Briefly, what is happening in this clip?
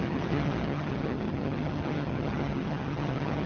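Wind buffeting the microphone over the steady wash of Atlantic surf breaking on a sandy beach.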